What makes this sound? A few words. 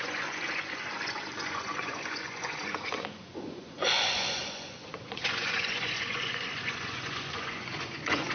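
running water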